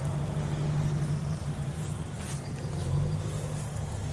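Steady low motor hum, even and unbroken.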